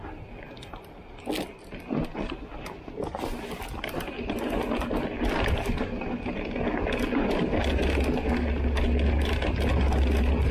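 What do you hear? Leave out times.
Mountain bike clattering down a loose, rocky track: tyres crunching over stones, the bike's parts rattling continuously, with many sharp knocks.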